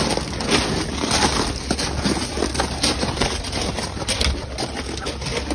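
Razor-blade scraper rasping in irregular strokes against a vinyl decal on a truck's rear window glass, with a sharp click about four and a half seconds in.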